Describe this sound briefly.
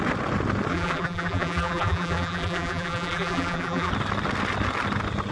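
Truck cruising on a highway, heard from inside the cab: a steady low engine hum under road and wind rush.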